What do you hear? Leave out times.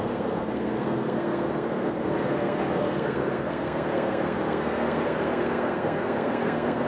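Small motorcycle engine running steadily at cruising speed, heard from the rider's seat, with a constant rush of wind and road noise over it.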